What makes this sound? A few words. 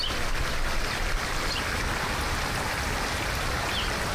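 stream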